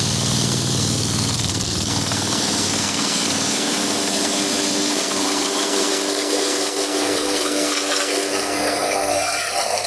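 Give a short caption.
JF 50 Maxxium forage chopper running loud and steady, chopping whole green corn plants into silage as they are fed in by hand.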